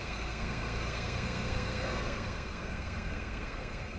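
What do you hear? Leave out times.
Engine of an open off-road buggy running steadily as it drives along a dirt track: a steady low rumble.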